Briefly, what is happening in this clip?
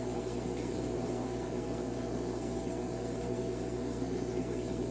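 Aquarium air-driven sponge filters bubbling steadily.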